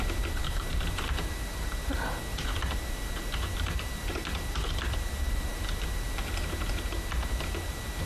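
Typing on a computer keyboard: irregular key clicks, several in quick bursts, over a steady low hum and a faint steady high-pitched tone.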